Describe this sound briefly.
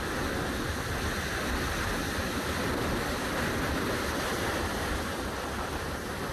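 Small waves breaking and washing up a sandy beach in a steady surf hiss.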